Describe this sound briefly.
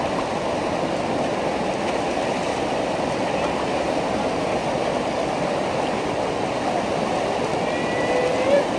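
Whitewater rapid rushing steadily, an even unbroken noise, with a few faint brief clicks and calls over it.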